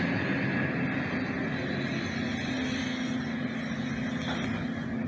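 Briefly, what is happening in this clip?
Diesel engine of a Sumitomo SH300 hydraulic excavator running steadily under working load while it digs and swings, with a few faint knocks.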